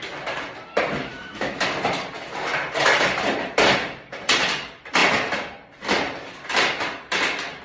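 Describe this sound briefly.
Plastic Nerf blasters clattering and knocking against each other as they are put into a fabric duffel bag, with rustling between the knocks.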